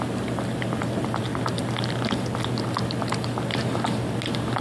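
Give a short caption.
Maltese puppy lapping milk from a bowl.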